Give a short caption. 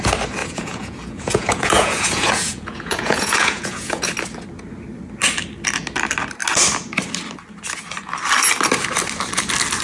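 Cardboard packaging being opened and handled, with white paper wrapping rustling and crinkling. Sharp knocks and taps come at irregular intervals as pieces are set down on the table.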